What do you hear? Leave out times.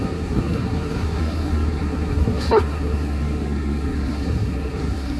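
Motorcycle engine running steadily while riding, mixed with wind noise on a helmet-mounted microphone.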